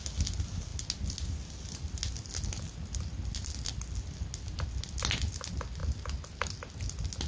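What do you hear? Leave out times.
Wood campfire crackling: scattered small pops and snaps.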